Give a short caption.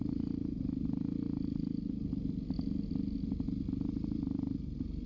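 Dirt bike engine running while riding on a gravel track, with frequent rattling clicks throughout.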